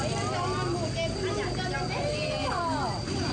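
Several people talking, over a steady low mechanical drone like a running engine.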